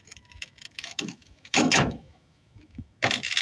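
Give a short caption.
The edge of a freshly cut pane of tinted window glass being rubbed smooth by hand with an abrasive.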